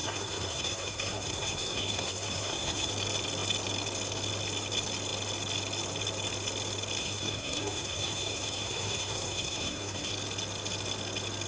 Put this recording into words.
laundy at sunday noon, the recorder turns a rather boring activity into a sonic experience.